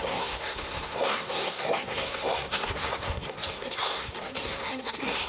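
Metal ladle stirring and scraping thick, bubbling chicken curry masala in a black iron kadai, in repeated strokes, over a steady sizzling hiss.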